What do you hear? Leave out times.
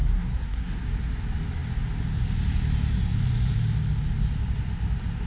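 Steady low rumble of road traffic.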